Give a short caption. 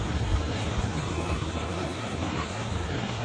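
Heavy thunderstorm downpour of rain and hail falling on a street, a steady dense rush of noise with no breaks.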